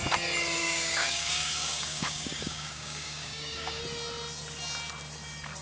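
Radio-controlled model airplane's engine in flight, a thin, high buzzing drone that stays steady in level while its pitch slides slightly.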